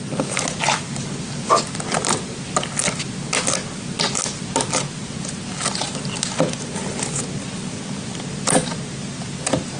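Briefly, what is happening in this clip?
White slime being squished, folded and poked by hand, giving irregular sharp pops and crackles.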